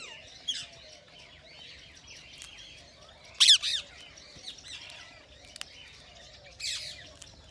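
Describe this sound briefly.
Indian ringneck parakeet calling with many short, shrill squawks and chirps.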